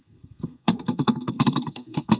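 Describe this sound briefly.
Toy washing machine being handled.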